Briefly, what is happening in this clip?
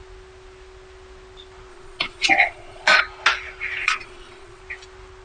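Scattered small clicks and taps of hands handling magnetic balls, a steel ball on a thread and a hot glue gun.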